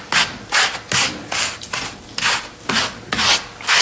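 Hairbrush scrubbing over the hair of a deer shoulder mount in quick repeated strokes, about two to three a second, brushing the dust out of the hide as the first step in cleaning it.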